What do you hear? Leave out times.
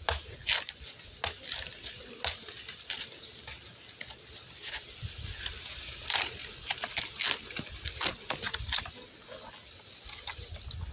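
A large knife chopping and shaving the husk off a green coconut resting on a wooden stump.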